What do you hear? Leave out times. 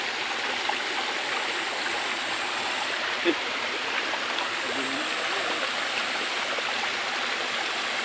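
Shallow forest stream running over rocks: a steady rush of flowing water.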